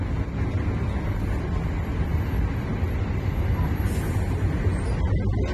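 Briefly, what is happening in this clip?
Mercedes-Benz O405 bus heard from inside the passenger cabin while driving: a steady, low rumble of engine and road noise.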